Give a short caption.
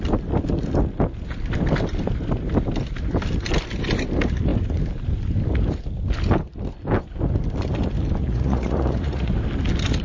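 Mountain bike ridden fast on a dirt forest trail: wind buffeting the camera microphone over the rumble of the tyres and the rattle of the bike over bumps.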